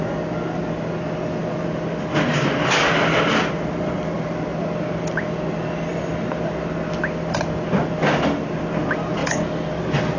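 Fingers handling and tapping the touchscreen of a handheld car GPS navigator: a short rustle about two and a half seconds in, then a few light, sharp taps in the second half, over a steady low hum.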